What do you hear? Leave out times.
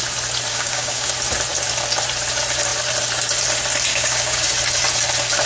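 Chopped onion, bay leaves and ginger-garlic paste sizzling in hot oil in a frying pan, a steady soft crackle of many small pops over a low hum.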